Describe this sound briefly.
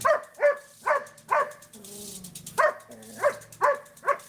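Irish Setter barking in quick bursts of three or four barks, about five bursts, at a running impact lawn sprinkler. Under and between the bursts the sprinkler ticks fast and steadily, with the hiss of its water jet.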